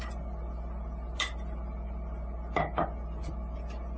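A metal spoon clinks against a mesh sieve and bowl while lumpy mustard sauce is pressed through the strainer. There is one sharp clink a little over a second in, then two quick ones close together near the end, over a steady low hum.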